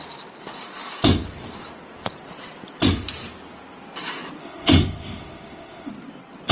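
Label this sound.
impacts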